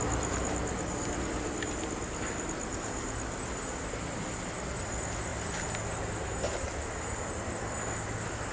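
Crickets chirping in a steady, high, continuous trill over a low background rumble that fades about half a second in.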